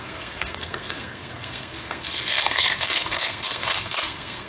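Old book-page paper being torn by hand: a run of short, papery rips starting about two seconds in and stopping after about two seconds.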